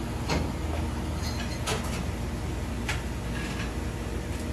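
Metal tongs clicking and tapping against a ceramic plate and a stainless wire rack tray while grilled beef slices are plated: about four short, sharp clicks spread through, over a steady low hum.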